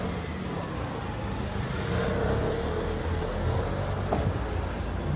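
A car driving past on a city street, its engine and tyre noise swelling about one and a half seconds in over a steady low rumble.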